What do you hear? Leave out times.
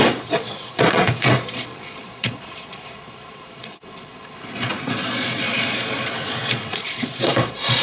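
Pattern-cutting tools handled on pattern card over a cutting mat.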